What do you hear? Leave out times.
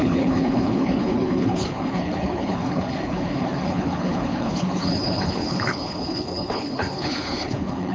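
Steady machine drone with a low hum, with scattered sharp clicks and clinks over it.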